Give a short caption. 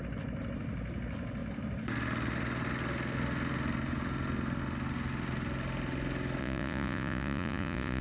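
Single-cylinder diesel engine of a two-wheel walking tractor running steadily while it pulls a loaded trailer through mud.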